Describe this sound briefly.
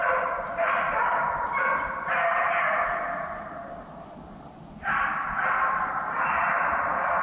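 A pack of deer hounds baying in repeated drawn-out calls as they run a deer on the chase.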